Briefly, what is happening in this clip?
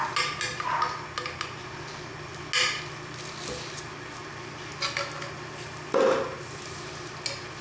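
Irregular clinks and taps of a paint cup and painting tools being handled.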